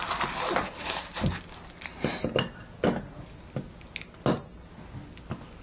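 A plastic light-switch cover plate being handled and fitted over a toggle switch: soft rustling, then a run of small sharp clicks and taps, the loudest about four and a half seconds in.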